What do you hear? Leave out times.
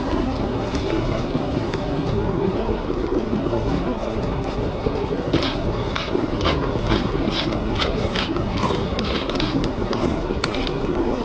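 Steady hum of kitchen ventilation machinery.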